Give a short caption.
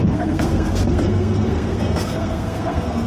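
Steady low engine and road rumble heard from inside a moving vehicle.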